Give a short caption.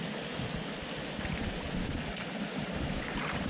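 Small creek water flowing steadily, with wind buffeting the microphone in uneven low rumbles.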